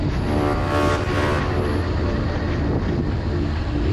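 Sport motorcycle's engine running at steady revs while riding, with wind rushing over the microphone.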